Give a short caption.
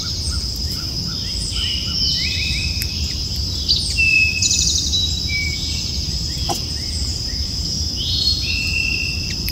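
Several wild songbirds chirping and trilling in short, frequent calls over a steady high-pitched insect drone.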